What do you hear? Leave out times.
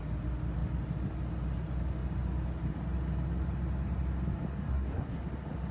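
Vehicle engine running steadily at cruising speed on a gravel road.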